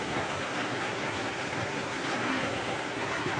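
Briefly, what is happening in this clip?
Heavy tropical downpour: a steady hiss of rain on the hut roof and the ground, with runoff pouring off the roof edge.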